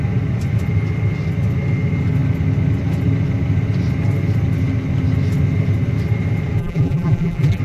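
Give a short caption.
Claas Axion 850 tractor's six-cylinder diesel running steadily under ploughing load, a deep even drone with a thin high whine held over it.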